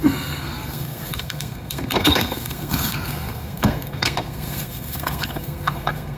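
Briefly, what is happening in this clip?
Hands working a dirt bike's rear shock mount: scattered clicks and knocks of metal and plastic parts.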